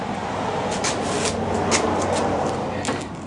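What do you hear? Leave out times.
Clicks, knocks and rattles of hands working the throttle and shift linkage on an outboard motor's powerhead.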